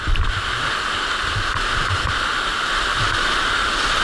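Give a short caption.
Whitewater rapids rushing steadily around a kayak, heard from the boat itself, with irregular low thumps and splashes as paddle strokes and waves hit the hull and camera.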